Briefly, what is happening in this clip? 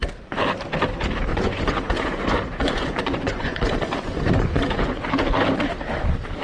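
Hardtail mountain bike riding down a loose, rocky dirt trail: tyres crunching over loose dirt and stones, and the bike rattling over rocks in a constant clatter of small knocks.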